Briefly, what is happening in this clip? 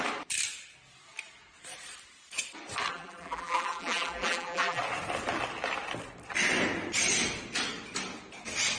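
Drywall installation work sounds: irregular knocks, thuds and clatter as gypsum board and metal ceiling framing are handled and fixed, with two short lulls.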